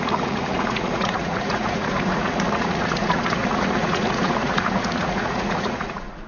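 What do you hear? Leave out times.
A pot of stew bubbling at a steady boil, with a dense crackle of many small bursting pops.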